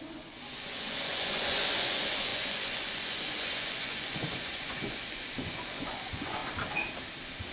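Live-steam miniature locomotive letting off steam: a loud hiss that swells about half a second in, then slowly dies away. A few light clicks and taps follow near the end.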